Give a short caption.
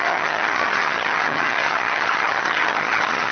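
Cabaret audience applauding, a steady, loud clapping.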